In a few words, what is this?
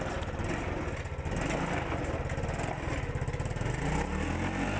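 ATV engine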